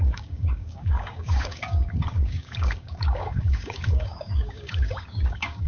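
Splashing and trickling in shallow muddy water as people wade barefoot and grab fish by hand. Underneath runs a low, regular thudding about three times a second.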